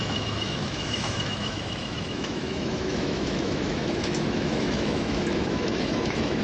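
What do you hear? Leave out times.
A class 08 diesel shunter's engine runs as it hauls a dead steam locomotive slowly past, with wheels rolling over the rails.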